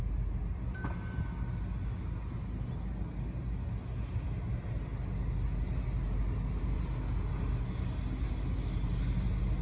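Steady low rumble of a car heard from inside the cabin while it drives slowly, engine and tyre noise. There is a single click with a brief high chirp a little under a second in.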